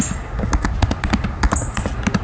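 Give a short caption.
Computer keyboard typing: keys clicking in quick, irregular runs as a sentence is typed out.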